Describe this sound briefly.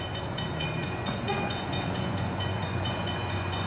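Metro-North commuter train passing and drawing away.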